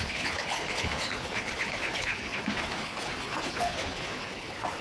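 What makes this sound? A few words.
puppy claws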